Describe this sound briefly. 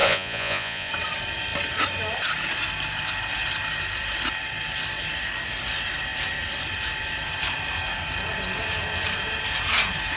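Outdoor brick-and-mortar work: a steady hiss with a faint hum underneath, broken by scattered sharp taps and knocks of tools on bricks, in a few clusters.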